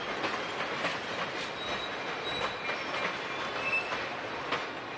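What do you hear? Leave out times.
Bilevel passenger train rolling past over yard trackwork.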